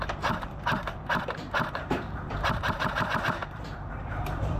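Airsoft rifle firing: single shots about every half second, then a quick string of about seven shots around three seconds in.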